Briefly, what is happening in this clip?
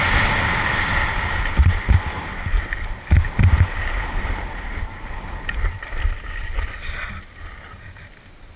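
Skis scraping over chopped-up piste snow, with wind buffeting the body-mounted camera's microphone during a fast ski descent.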